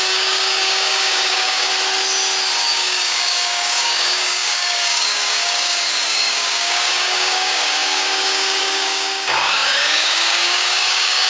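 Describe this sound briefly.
Table saw running and cutting wood: a steady whine whose pitch wavers and dips as the blade takes the cuts.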